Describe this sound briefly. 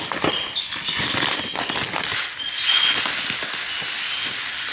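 Dry feed pellets trickling and rattling into a small plastic measuring scoop, with scattered clicks and rustles of the feed bag being handled. Short high bird chirps come in now and then.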